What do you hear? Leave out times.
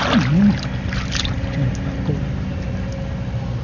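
Muddy water splashing and sloshing in irregular short bursts as hands grope and feet wade through a shallow pool, over a faint steady hum.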